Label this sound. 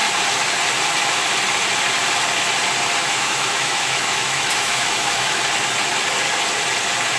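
frying pan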